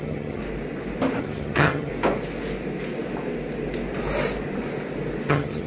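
A handful of short knocks and bumps from objects being handled close to the microphone, the loudest near the start, about one and a half seconds in and near the end, over a steady low room hum.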